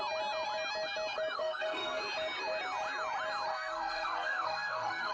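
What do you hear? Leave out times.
Several weather alert radios sounding their alarms at once, triggered by a weather warning broadcast. Overlapping rapid siren-like warbles mix with steady on-off beeps.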